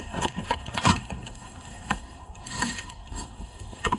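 Scattered knocks and clicks of an outlet box and a spirit level being handled against vinyl siding, with one sharper knock a little under a second in.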